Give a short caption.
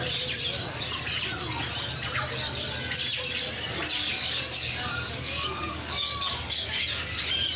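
Many caged birds chirping and squawking at once in a dense, overlapping chatter, with a steady low hum underneath.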